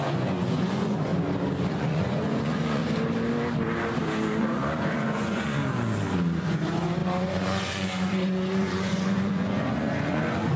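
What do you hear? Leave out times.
Engines of several old saloon race cars running together around the track, revving up and down.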